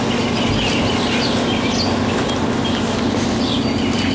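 Outdoor ambience of small birds chirping, many short quick calls scattered throughout, over a steady low hum, with one brief sharp knock right at the start.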